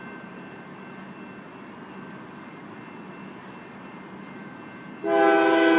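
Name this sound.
train horn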